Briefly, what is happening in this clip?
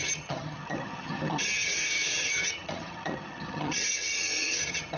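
Carbide-tipped circular saw blade being ground tooth by tooth on an OSW-5M saw-blade sharpener.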